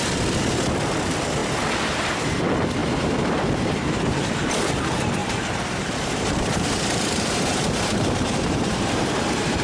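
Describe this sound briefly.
Onboard sound of a Sodi rental kart at racing speed: its engine running hard, rising and falling in pitch through the corners, under a heavy rush of wind and road noise.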